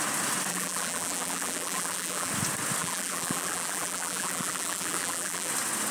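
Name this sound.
rain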